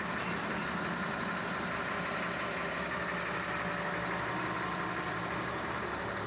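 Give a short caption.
Caterpillar 3126 inline-six diesel engine of a Ford F650 service truck idling steadily.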